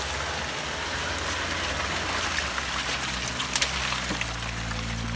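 Lifted Suzuki Samurai's engine running under load as it crawls through deep mud, with wet mud and water sloshing around the tyres. The engine note steadies and grows louder in the second half as the jeep passes close by, with a few sharp clicks about three and a half seconds in.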